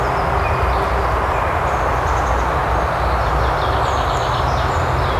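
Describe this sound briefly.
Forest ambience: faint, scattered birds chirping over a steady low rumble and hiss, with footsteps along a woodland path.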